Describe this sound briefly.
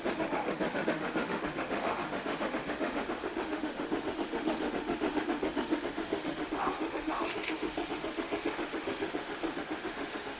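Wooden passenger carriages rolling past over the rail joints with a clickety-clack. They give way abruptly to the rapid, even chuffing of a Queensland Railways C17-class steam locomotive working, which slowly grows fainter.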